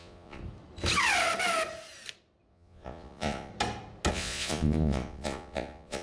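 DeWalt cordless impact driver spinning a rusty bed bolt out of the truck's wooden bed boards. About half a second in comes a burst of motor whine that falls in pitch as it stops. After a short pause there is a run of irregular clacks and knocks from the tool and the loose bolt.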